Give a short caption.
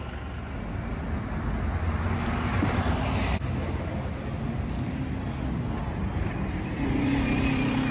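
Diesel buses running and moving along a city street.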